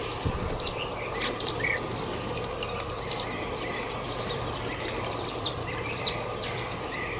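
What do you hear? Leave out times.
Sparrows chirping.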